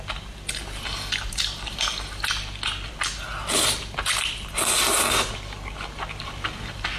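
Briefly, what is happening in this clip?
Close-miked eating sounds of instant noodles: rapid wet chewing smacks and clicks.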